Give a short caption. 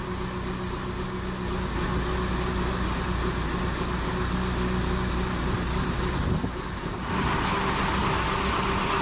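Engine of a reed-harvesting boat running steadily.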